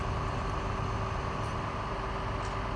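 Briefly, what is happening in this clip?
A rollback tow truck's engine runs steadily while its winch pulls a submerged car up the boat ramp. A high whine fades in and out over the engine hum as the winch is worked.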